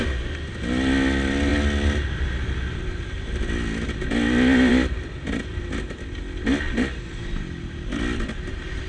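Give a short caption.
Off-road dirt bike engine under the rider, revving up and down again and again as the throttle is worked along a rough trail, with occasional knocks and rattles from bumps.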